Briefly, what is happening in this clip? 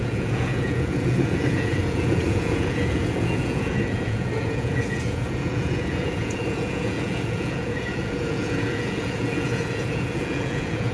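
Double-stack intermodal freight train cars rolling past a level crossing: a steady rumble of wheels on rails, heard through the windows of a car stopped at the crossing.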